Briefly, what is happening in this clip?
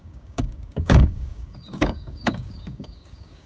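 Knocks and thumps of someone climbing into a car's driver's seat.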